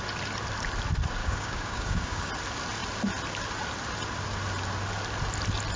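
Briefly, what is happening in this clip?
Calm sea water lapping and trickling softly among shore rocks, faint, with a few soft low bumps.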